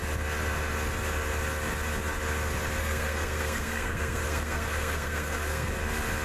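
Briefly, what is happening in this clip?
Speedboat engine running steadily under way, heard from aboard, a constant drone with a rush of wind and water.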